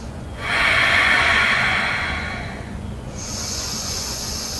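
Slow, deep breathing in and out through the nose, each breath a soft hiss of about two seconds. One long breath begins about half a second in and another just past the middle, with short pauses between them.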